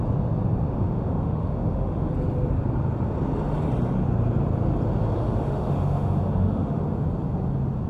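Steady city street ambience, mostly a low rumble of traffic, with no distinct events standing out.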